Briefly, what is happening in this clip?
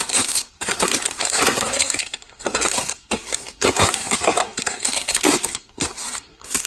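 Newspaper and brown packing paper crinkling and rustling as wrapped items in a box are dug through.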